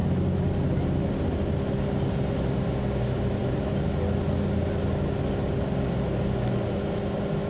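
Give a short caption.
Cabin sound of a 2002 Blue Bird CS transit bus under way, its Cummins ISC inline-six diesel and Allison B400R automatic transmission running.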